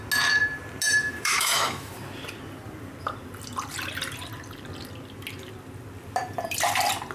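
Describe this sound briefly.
A spoon clinks and scrapes rapidly around the inside of a metal mortar, stirring water to rinse out crushed garlic, and the mortar rings with each strike. It goes quiet.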